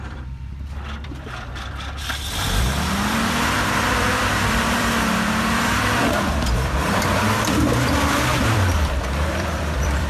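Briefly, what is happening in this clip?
Flat-fender Willys jeep's four-cylinder engine idling low.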